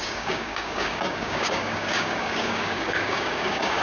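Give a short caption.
Yellow test train passing close by at speed: sharp clicks of wheels over rail joints as it comes in, building to a loud steady rush of wheels on rail as the coaches pass.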